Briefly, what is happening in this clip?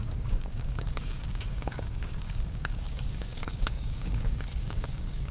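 Crackling wood fire: a steady low rumble of flames with frequent sharp pops and snaps.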